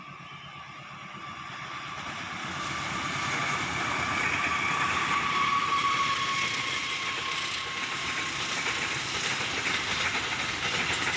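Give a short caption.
Container freight train passing.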